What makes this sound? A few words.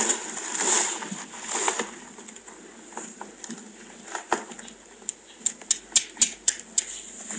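rustling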